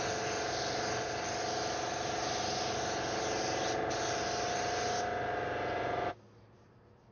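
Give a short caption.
Gravity-feed LVLP spray gun hissing with compressed air as it dusts a light blending coat of automotive basecoat onto a car door.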